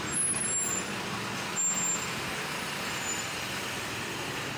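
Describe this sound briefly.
Street traffic.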